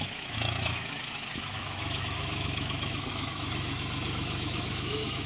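John Deere four-wheel-drive tractor's diesel engine running steadily, with a brief drop and a quick surge in revs about half a second in.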